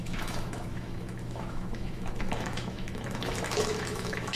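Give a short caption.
Two people gulping water straight from plastic bottles, with repeated swallows and the water sloshing in the bottles, over a steady low hum.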